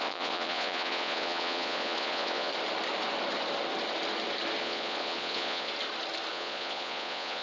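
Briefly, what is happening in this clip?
Heavy rain pouring down on a flooded yard.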